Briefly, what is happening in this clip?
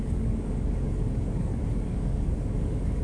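Steady low engine and road rumble heard inside a truck cab on the move.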